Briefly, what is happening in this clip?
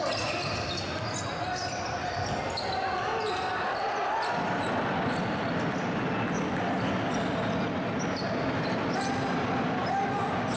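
Live sound of an indoor basketball game: a basketball bouncing on a hardwood court with short sharp strokes scattered throughout, over the shouts and chatter of players and spectators in the gym.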